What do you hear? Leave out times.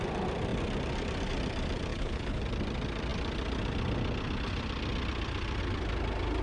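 1939 Fordson Model N tractor's 4.4-litre four-cylinder engine running steadily under load, pulling a Ransomes two-furrow trailed plough through the soil.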